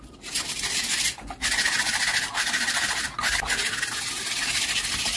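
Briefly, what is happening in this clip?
Hands rubbing the surface of a hard white shell, a dry scraping hiss in long strokes with short breaks.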